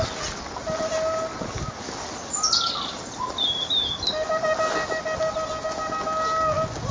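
Fox-hunting horn blown in three long held notes, the huntsman's call hunting the hounds on after a fox. A bird calls once about halfway through.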